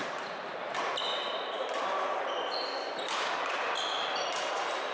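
Badminton rackets striking a shuttlecock several times, about once a second, with short high squeaks of court shoes on a wooden sports-hall floor. The hall echoes, with distant voices underneath.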